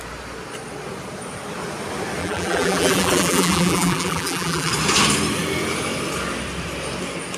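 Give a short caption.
A motor vehicle passing on the road.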